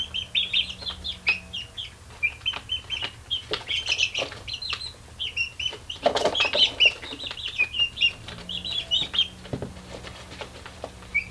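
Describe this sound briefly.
Young chickens cheeping in a brooder: many short, high chirps all through.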